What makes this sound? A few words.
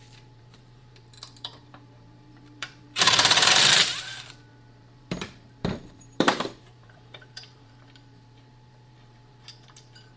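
impact driver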